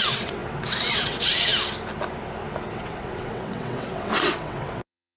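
Small cordless screwdriver motor run in three short bursts, its whine rising and falling with each pull of the trigger. It is powered by a 3.7 V laptop cell fitted in place of its original 2.4 V battery. A brief thump from handling follows near the end.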